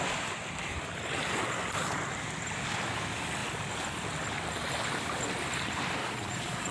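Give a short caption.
Small waves washing gently onto a sandy beach in a steady hiss that swells and fades.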